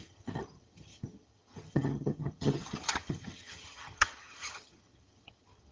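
A sheet of origami paper rustling and crackling as hands fold, flip and crease it against a wooden tabletop, with a couple of soft thumps of hands on the table. The short crisp rustles stop about five seconds in.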